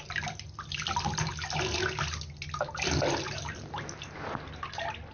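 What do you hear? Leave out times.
Water poured from a plastic cup splashing into a bathtub in several uneven spells, with a few knocks from handling.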